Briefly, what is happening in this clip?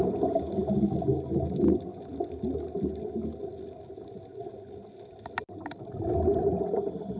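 Muffled underwater sound through a camera housing: surges of bubbling from a scuba diver's exhaled breath off the regulator, with a few sharp clicks.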